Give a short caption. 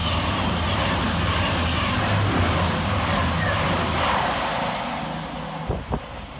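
A pair of Cross Country Voyager diesel-electric units, a Class 221 and a Class 220, passing through at speed. Their underfloor diesel engines hum under the rush of wheels on rail.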